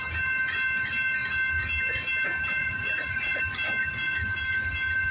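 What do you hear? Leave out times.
Long CN freight train rolling past: the cars' wheels rumble and clack on the rail joints, with a steady high-pitched tone over the rumble.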